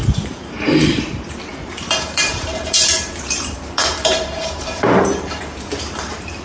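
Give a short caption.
Scattered clinks and knocks of steel platters and glass water mugs on a table, with hands scooping rice, during fast eating, over a steady low hum.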